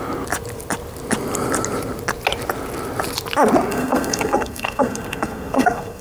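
A two-week-old Belgian Malinois puppy smacking and licking at an oral syringe as liquid dewormer is squeezed into its mouth: faint, quick wet clicks, with a couple of brief squeaks about three and a half and five and a half seconds in.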